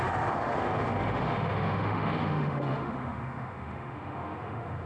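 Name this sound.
vehicle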